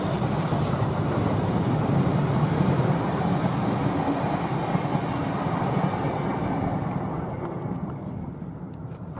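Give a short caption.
Victorian Railways K-class 2-8-0 steam locomotive K183 hauling carriages and a water tanker on a load test.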